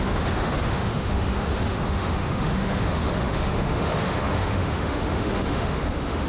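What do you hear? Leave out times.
Boat engines running in a rough inlet, with waves breaking and wind buffeting the microphone.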